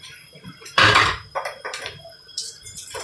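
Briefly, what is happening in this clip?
A dish knocked down onto a hard kitchen surface.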